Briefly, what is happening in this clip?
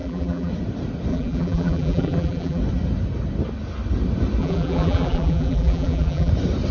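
CSX freight train's cars rolling past: a steady rumble of steel wheels on the rails with clickety-clack from the wheels crossing rail joints, dipping briefly a couple of times before picking up again.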